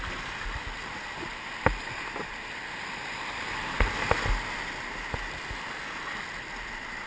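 Whitewater rapids rushing around an inflatable raft: a steady hiss of moving water, broken by a few short, sharp knocks and splashes.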